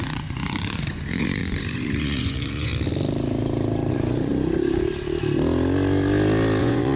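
Dirt bike engine heard from on board, revving up as the bike accelerates along a dirt track. The pitch climbs from about one and a half seconds in, drops briefly about five seconds in, then holds at high revs, loudest near the end.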